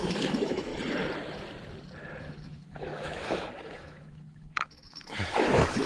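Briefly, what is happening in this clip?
Irregular water splashing and gurgling, mixed with a person's heavy, gasping breaths, as a large wels catfish is played close in.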